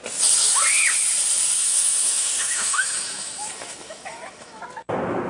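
Sprinkler system bursting on with a loud hiss of spray that starts suddenly, holds for about three seconds and then dies away. A few short high-pitched squeals from children sound over it.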